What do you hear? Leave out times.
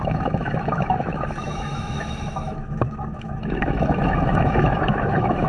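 Underwater ambience on a diver's camera: a steady rush of water noise.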